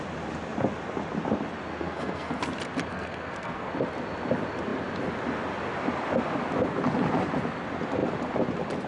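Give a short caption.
Freight train rolling along the track.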